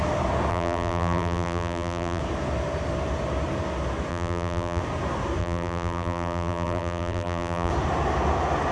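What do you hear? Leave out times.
Siemens light rail car running along the track, heard from inside the passenger cabin.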